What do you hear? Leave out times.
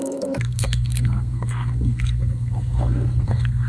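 Small dog (Shih Tzu) chewing a hard treat: faint, irregular crunches.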